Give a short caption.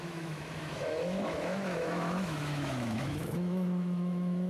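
Rally cars driving hard on a gravel stage one after another, among them a Subaru Impreza WRX. The engine note climbs and falls with each gear change and lift, with a hiss as each car passes.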